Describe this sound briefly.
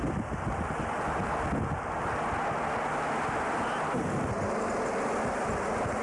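Steady road and engine noise from a vehicle travelling at speed, with wind buffeting the camcorder microphone.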